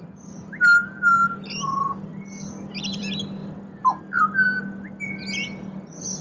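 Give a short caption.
Pied butcherbird singing.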